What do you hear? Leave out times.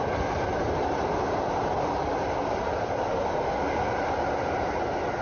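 Freight train of empty container flat wagons running past at speed.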